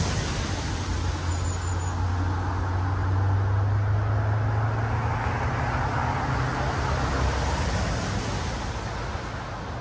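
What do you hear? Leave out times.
Road traffic passing: a steady low rumble under a hiss, swelling and fading as several vehicles go by.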